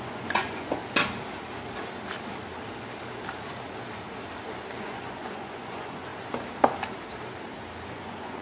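Hands mixing raw chicken with spices, onions and tomatoes in a stainless steel bowl: soft squishing over a steady hiss, with a few sharp clinks against the steel about half a second in and a louder one about six and a half seconds in.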